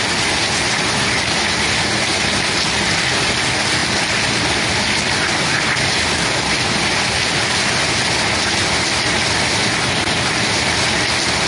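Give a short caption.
Heavy rain pouring steadily, an even, unbroken hiss of falling drops.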